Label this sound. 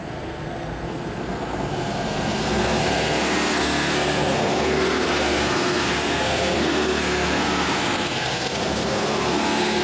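go-kart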